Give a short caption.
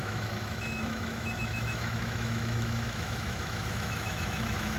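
Car engine idling.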